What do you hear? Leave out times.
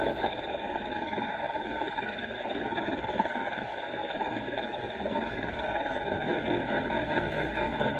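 Wood lathe running steadily with sandpaper held against a spinning epoxy-resin mug blank: an even motor hum under the hiss of the abrasive.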